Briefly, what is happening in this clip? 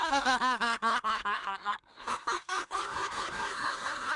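Several high-pitched voices laughing hard together in quick, repeated ha-ha pulses.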